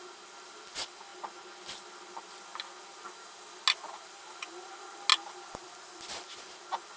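Scattered small ticks and scuffs of fingers handling and pinching a rubber RC crawler tire, over a faint steady hum.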